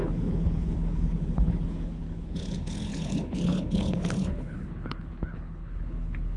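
Birds calling a few times in short honking calls over a steady low hum, with a single knock about one and a half seconds in and a patch of rustling noise a little before the middle.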